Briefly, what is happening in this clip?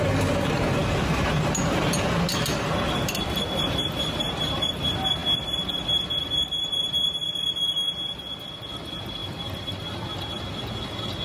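Metalworking noise.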